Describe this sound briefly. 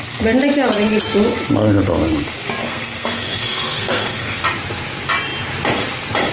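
Sliced bitter gourd sizzling as it fries in oil in a kadai, with a ladle stirring and scraping against the pan.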